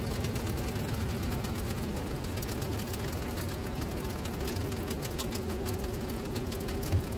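Rain falling onto flooded paving, drops pattering and splashing into the standing water, over a steady low hum. A single low thump sounds about three-quarters of the way through.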